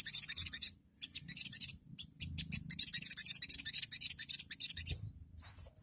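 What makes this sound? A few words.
songbird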